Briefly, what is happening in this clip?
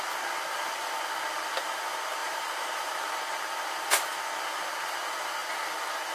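A steady machine hum with hiss, like a small motor or fan running, broken by a few sharp clicks.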